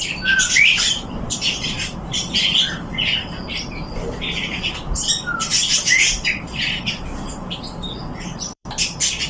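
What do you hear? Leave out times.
Nightingales singing.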